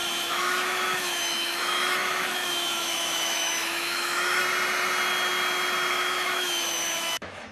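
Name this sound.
vacuum cleaner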